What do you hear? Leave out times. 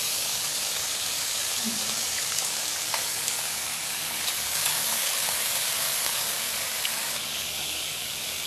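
Beef sizzling on a hot barbecue pan, a steady frying hiss.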